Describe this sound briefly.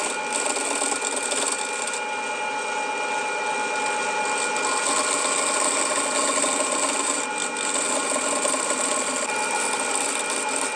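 Grizzly wood lathe motor running with a steady whine as it spins a faceplate-mounted aromatic cedar blank, while a gouge cutting the wood adds a hiss that comes and goes.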